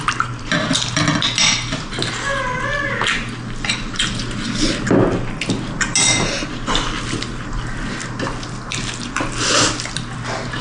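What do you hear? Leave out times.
Kitchen clatter: dishes, pans and utensils knocking and clinking at irregular intervals.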